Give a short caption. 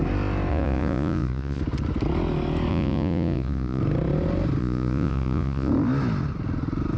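Dirt bike engine, heard close up from the rider's position, revving up and down again and again as the bike is ridden over rough ground, with a few knocks and rattles from the bike.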